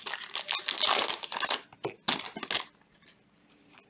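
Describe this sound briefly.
Foil trading-card pack wrappers torn open and crinkled by gloved hands, in several bursts of crackling with short quiet gaps between them.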